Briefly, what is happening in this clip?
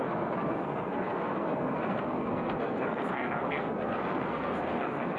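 Steady, loud wind rush on the microphone of a moving motorcycle, covering its engine and tyre sound.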